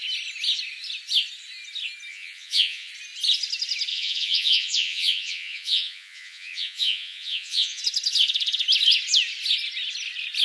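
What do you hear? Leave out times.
A chorus of small songbirds chirping and twittering continuously, many quick high-pitched chirps and trills overlapping.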